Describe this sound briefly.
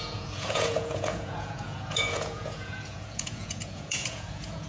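Metal wire strainer clinking against a glass bowl as fried cassava sticks are tipped into water, with some splashing and rustling early on. About seven sharp clinks, each ringing briefly.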